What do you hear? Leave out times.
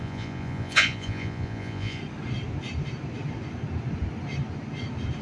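A utensil clinking and knocking against a plate as diced hash-brown potatoes are spooned onto it.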